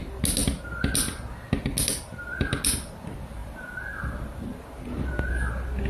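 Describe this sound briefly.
Refrigerator defrost timer knob being turned by hand, clicking as it is advanced toward the defrost-heater cycle.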